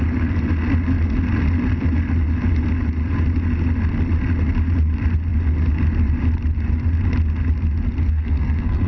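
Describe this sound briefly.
Steady wind noise buffeting the microphone of a bicycle-mounted action camera, over the low rumble of road-bike tyres rolling on asphalt.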